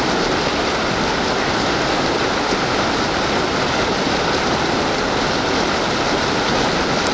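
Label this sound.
rushing water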